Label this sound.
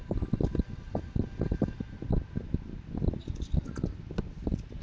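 clicks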